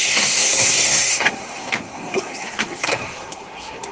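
A sudden burst of compressed-air hiss from the 117 series electric train's pneumatic system, about a second and a half long, followed by a few sharp knocks and clunks.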